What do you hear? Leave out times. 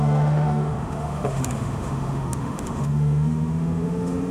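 A car engine revving hard under acceleration.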